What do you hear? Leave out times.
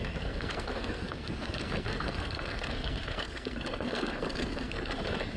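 Mountain bike descending a rough dirt trail at speed: tyres crunching and crackling over dirt and gravel, with the bike rattling and clattering over the bumps.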